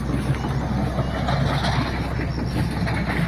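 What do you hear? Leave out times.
Hydraulic excavator's diesel engine running under load, a steady low drone.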